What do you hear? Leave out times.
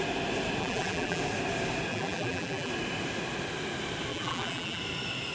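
Electric metro train pulling into the platform: a steady rush of wheels on rail with a high whine that slowly falls in pitch as the train slows.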